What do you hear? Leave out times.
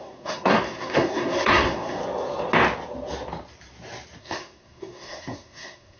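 Handling knocks and rustles from a foam-padded prop hand with claws as its wire-armatured fingers are bent into position on a glass-ceramic hob.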